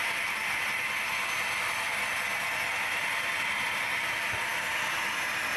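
Large band sawmill ripping lengthwise through a curved teak log: the blade's steady, even sawing hiss over the machine running, with no break.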